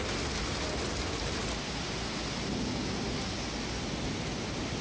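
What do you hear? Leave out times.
Hail and heavy rain beating on a coach's windscreen, a dense, loud rattle.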